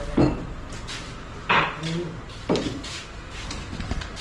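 Metal utensils clanking against a hard surface: four sharp strikes, roughly a second apart, each with a short ring.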